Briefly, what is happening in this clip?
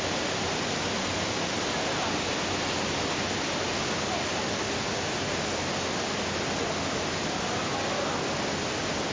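Indoor waterfall feature: water pouring in a wide sheet from an overhead trough and splashing into a pool below, a steady, even rush.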